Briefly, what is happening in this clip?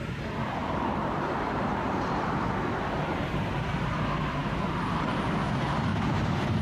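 John Deere 7830 tractor's six-cylinder diesel engine running steadily under load while pulling a reversible plough through the soil, heard from a distance.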